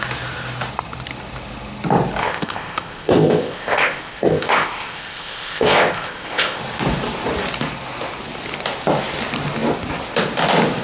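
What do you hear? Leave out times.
Stiletto heels of thigh-high boots knocking on wooden floorboards: slow, irregular footsteps.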